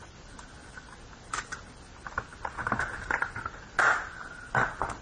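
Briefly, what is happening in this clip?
Scattered plastic clicks and knocks of rubber-stamping supplies (ink pad, stamp case, acrylic block) being handled and set down on a desk.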